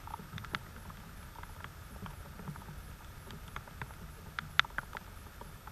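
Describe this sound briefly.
Rain dripping in a forest at night.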